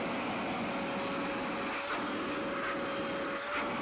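Wet-and-dry drum vacuum cleaner running steadily, its motor giving a high steady whine over a loud rush of air. Three brief ticks come about two, three and nearly four seconds in.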